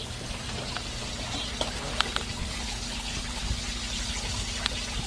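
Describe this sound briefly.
Steady pouring and trickling of water, typical of a moored cruiser's air-conditioning cooling-water discharge running overboard from the hull, over a low steady hum.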